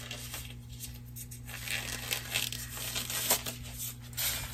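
Gloves being pulled onto the hands: faint, irregular crinkling and rustling over a steady low hum.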